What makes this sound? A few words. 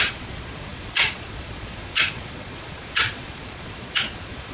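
relay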